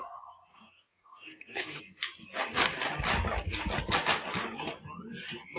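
Computer keyboard and mouse clicking in a small room: a quick irregular run of key and button clicks starting about one and a half seconds in, after a brief hush.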